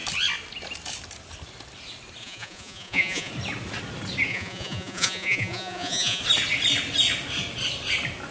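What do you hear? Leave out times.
Birds chirping, with several quick runs of rapidly repeated high chirps. Under them are sharp clicks of red onions being cut on a boti, a fixed curved kitchen blade.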